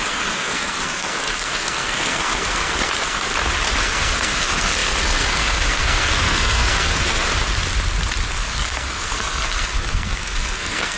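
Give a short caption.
Steady rain falling through the forest.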